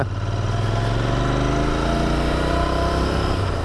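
Royal Enfield Continental GT 650's parallel-twin engine pulling under acceleration, its revs climbing steadily through one gear.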